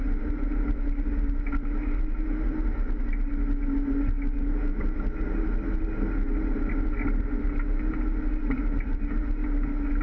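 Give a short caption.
Jeep Wrangler driving an off-road trail, its engine running steadily under a heavy low rumble, heard from a camera on the front bumper.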